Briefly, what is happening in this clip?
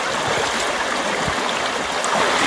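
Shallow river rapid rushing steadily over stones, with the swish and splash of legs in waders wading through the current.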